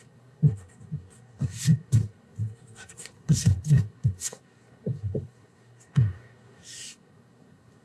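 Pencil and eraser working on drawing paper: irregular short scratchy strokes and rubs, busiest about one and a half and three and a half seconds in, with soft knocks of hands on the paper.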